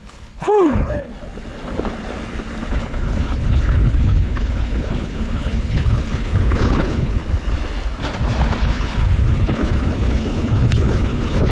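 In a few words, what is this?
mountain bike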